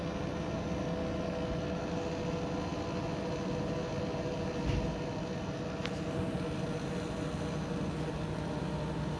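Hotpoint NSWR843C front-loading washing machine in its final spin: the drum spinning at speed with a steady whir and hum that holds a few steady tones. A brief knock about four and a half seconds in.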